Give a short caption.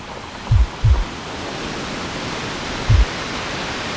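Recorded rainstorm soundscape: a steady hiss of rain with five short, deep thuds, two of them in pairs.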